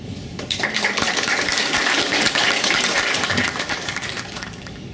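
Applause: many hands clapping, starting about a second in and fading out near the end.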